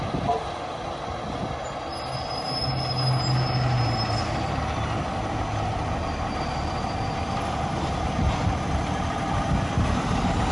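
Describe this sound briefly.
A fire engine's diesel engine running as the truck pulls out of the station and drives past.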